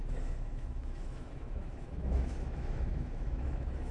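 Earthquake simulator running a seismic-intensity-7 quake: a loud, steady, deep rumble with a noisy rattling wash above it as the platform shakes.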